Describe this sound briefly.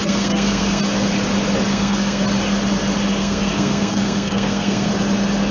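Water in a hot non-stick appam skillet sizzling with a steady hiss.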